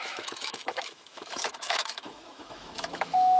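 Keys jangling at the ignition of a 2007 Cadillac Escalade, then its V8 starting with a low rumble about two and a half seconds in. A steady single tone begins near the end.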